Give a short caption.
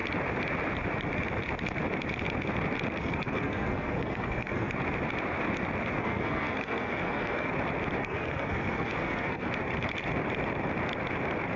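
Strong storm wind from Hurricane Irene blasting across the microphone in a loud, steady rush.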